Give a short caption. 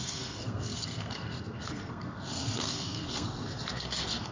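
Sheet of paper being folded by hand, fingers rubbing and pressing along the creases.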